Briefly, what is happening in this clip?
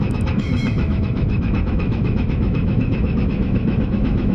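A large engine running steadily at constant power: a low rumble with a steady high whine over it.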